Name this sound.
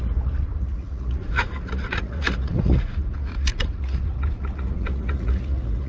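boat engine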